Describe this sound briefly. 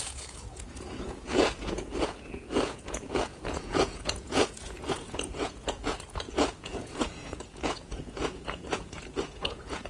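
Close-miked chewing and crunching of fried bata fish, eaten by hand, with frequent irregular mouth clicks.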